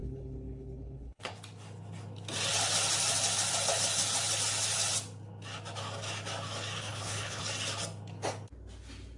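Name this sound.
hand saw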